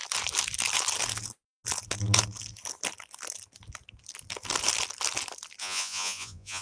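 Irregular crinkling and crackling handling noise, broken by a short dropout about one and a half seconds in.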